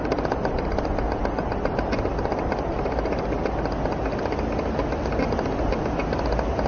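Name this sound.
background noise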